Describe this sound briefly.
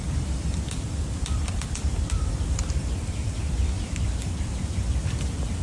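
Gray squirrel gnawing kernels off a dried ear of corn: irregular sharp crunching clicks over a steady low rumble.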